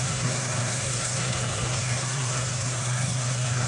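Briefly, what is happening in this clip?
Steady engine drone with an even rush of wind noise, heard from a motorcycle riding alongside diesel freight locomotives. The low hum holds one pitch, with no revving or pauses.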